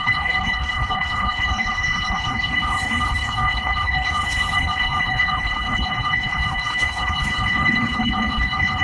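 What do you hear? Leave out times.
Dutch automatic level-crossing bells ringing, a rapid, steady, unbroken ringing that warns of an approaching train, with a low rumble underneath.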